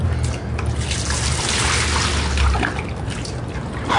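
Water trickling and dripping in a water-filled cooler as a child sits and shifts in it, over a low rumble that fades about two and a half seconds in.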